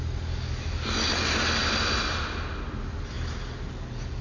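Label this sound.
ice skates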